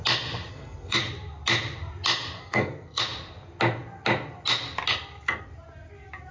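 Metal ladle clinking against the side of a metal pot of milk as it is stirred: about eleven sharp, ringing clinks, roughly two a second, stopping a little before the end.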